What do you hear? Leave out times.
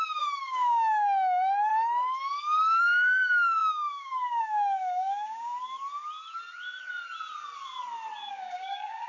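Ambulance siren wailing.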